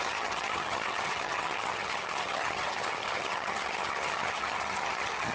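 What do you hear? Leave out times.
A large audience applauding steadily: many hands clapping at once, sustained and even.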